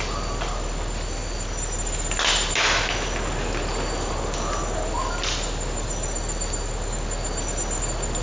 Daintree National Park, QLD, Australia - evening at the bottom of mount sorrow
recorded just as night was beginning. this was very close to the infamous bloomfield track and occasionally you can hear cars driving against the dirt road. walking along this road was very unpleasant as you would very quickly become covered in dust, and the leaves of the trees in the surrounding rainforest were also covered.
recorded with an AT BP4025 into an Olympus LS-100.
Cape Tribulation QLD, Australia, January 2014